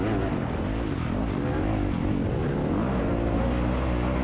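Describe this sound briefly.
Honda CRF250R four-stroke single-cylinder dirt bike engine being ridden hard without a break, its pitch rising and falling over and over as the throttle is worked on and off.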